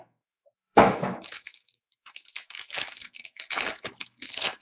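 A sharp crack from the cardboard trading card box about a second in, then a run of crinkling and tearing as a foil trading card pack is ripped open.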